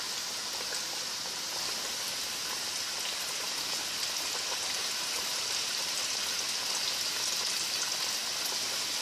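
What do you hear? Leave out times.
Floured chicken pieces deep-frying in hot oil in a frying pan: a steady sizzle with a few small pops, growing gradually louder as more pieces go into the oil.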